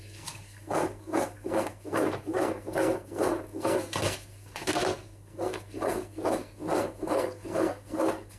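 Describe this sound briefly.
Cooked penne with peas and corn tossed in a large bowl.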